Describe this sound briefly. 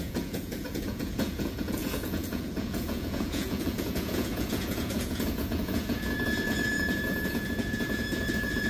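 Freight train of covered hopper cars starting to roll after standing.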